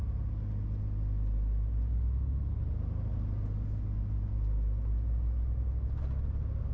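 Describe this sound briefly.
Heavy truck's diesel engine droning steadily, heard from inside the cab while driving.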